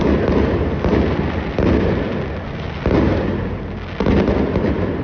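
Aerial fireworks exploding overhead: a run of sharp bangs at uneven intervals, each trailing off in a fading rumble, with a quick double bang a little past four seconds in.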